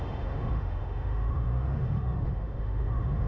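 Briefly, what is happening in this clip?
Road noise from a motorcycle riding through city traffic: a steady low rumble of engine and wind.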